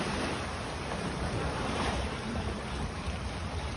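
Water rushing and splashing around a log-flume ride boat as it floats along the flume channel, with a water jet spraying beside it. The noise is steady, with a little wind buffeting on the microphone.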